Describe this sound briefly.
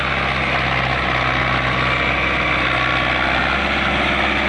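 Mahindra Arjun 605 DI tractor's diesel engine running under load while pulling two heaped trailers.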